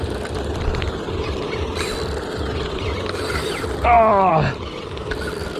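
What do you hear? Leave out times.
A spinning reel being cranked to bring in a hooked grouper, its gears and mechanism giving a steady whirring rattle.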